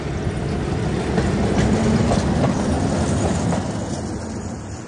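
PCC streetcar running past, growing louder to a peak midway and then fading, with scattered sharp clicks.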